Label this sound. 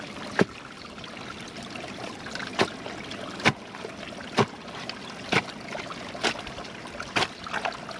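hand tool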